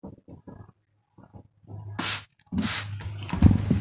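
A trigger spray bottle gives one short, sharp hiss of mist about two seconds in, wetting the worm bin's shredded-paper bedding. After it comes rustling as a hand stirs the damp paper and soil.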